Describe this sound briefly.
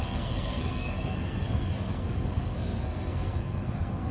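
Steady low engine rumble carrying across the water from passing patrol ships.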